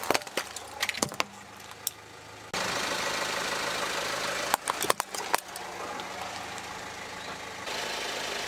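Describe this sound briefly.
Car engine idling while its tyre rolls over and crushes plastic toys and plastic drink bottles.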